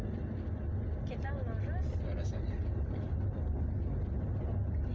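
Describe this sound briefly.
Steady low rumble of an automatic car being driven, heard from inside the cabin.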